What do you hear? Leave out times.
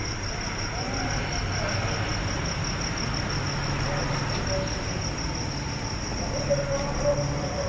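A steady high-pitched insect trill, with a faint low hum under it and a few light clicks.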